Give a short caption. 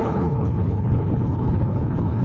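Electric dirt bike cruising at speed.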